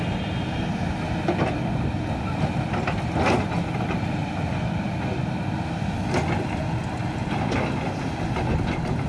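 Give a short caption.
Komatsu PC300 hydraulic excavator running its diesel engine steadily under working load.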